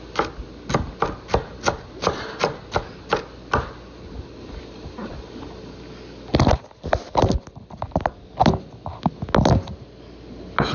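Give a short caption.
Chef's knife chopping celery on a wooden cutting board.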